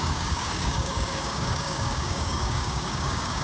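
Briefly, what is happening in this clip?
Large-scale model train running on its track: metal wheels rolling and clattering along the rails under a long string of passenger and coal cars.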